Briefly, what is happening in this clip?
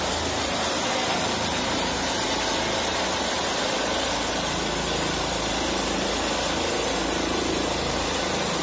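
Helicopter hovering close by: a loud, steady rush of turbine and rotor noise that does not let up.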